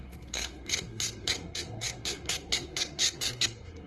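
Hand ratchet with a 10 mm socket clicking in a quick, even run, about five clicks a second, as it turns the motorcycle's brake lever pivot bolt loose. The clicking stops just before the end.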